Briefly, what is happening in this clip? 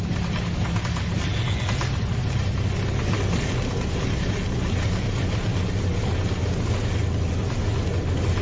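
Steady loud rumble heard in the cockpit of a small jet during its landing roll on the runway: the engines and the wheels on the pavement.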